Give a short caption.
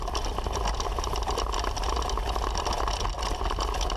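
Bicycle riding fast over a grassy path: wind rushing over the camera microphone and tyres rumbling.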